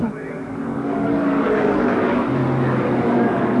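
Racing car engines running, the sound growing louder over the first second or so and then holding steady, with one engine note falling in pitch as a car goes by.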